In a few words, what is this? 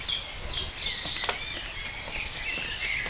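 birds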